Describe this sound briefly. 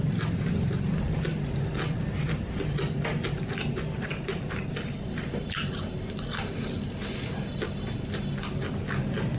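Close-miked chewing of fresh shrimp-and-pork spring rolls in rice paper: soft wet mouth sounds with many small irregular clicks and smacks. A steady low hum runs underneath.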